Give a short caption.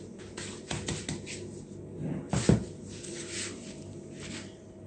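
Plastic cling film crinkling and rustling as it is stretched and pressed over a glass bowl of bread dough by hands in disposable plastic gloves.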